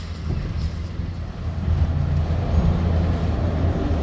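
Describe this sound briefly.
Boat engine running steadily under way, with wind buffeting the microphone and water rushing past the hull.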